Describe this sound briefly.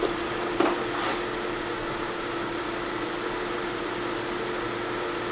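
Car engine idling with a steady hum.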